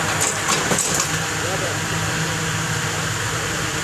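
Steady drone of running machinery with a low, even hum, and voices talking in the background.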